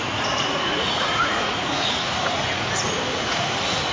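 Outdoor ambience: a steady insect drone with a few short bird chirps.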